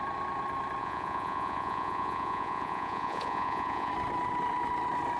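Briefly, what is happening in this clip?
Mercedes-Benz Citaro O530 LE bus's 12-litre OM457 hla diesel idling with its air intake removed, so the turbocharger's whine is heard openly over the engine's idle.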